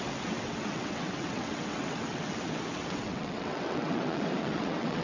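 Steady rushing of a mountain creek's whitewater tumbling over rocks, a little louder from about four seconds in.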